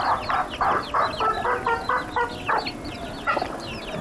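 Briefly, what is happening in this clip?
Chickens feeding on scattered grain: chicks peeping in short high chirps while adult hens and a rooster cluck, with three stretches of fast, rapidly repeated clucking.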